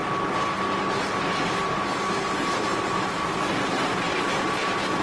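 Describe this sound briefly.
JR 205 series 600 subseries electric train running, heard from inside the car.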